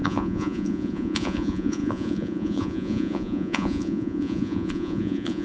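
Air fryer running, its fan giving a steady hum, with irregular sharp clicks scattered over it.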